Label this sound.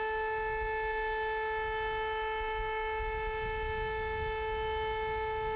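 siren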